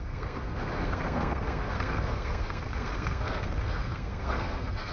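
Wind buffeting the microphone over the rumble and rattle of a mountain bike riding fast down a rough dirt trail.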